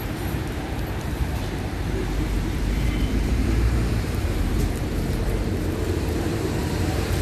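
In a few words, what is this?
traffic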